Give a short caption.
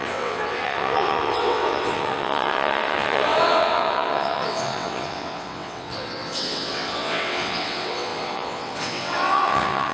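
Futsal game in an echoing sports hall: players shouting to each other, with the ball being kicked and bouncing on the court.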